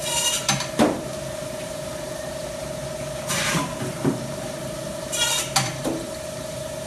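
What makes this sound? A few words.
filleting machine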